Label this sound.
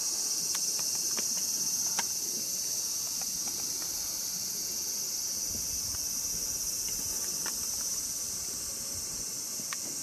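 insects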